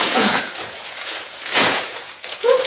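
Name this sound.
plastic bag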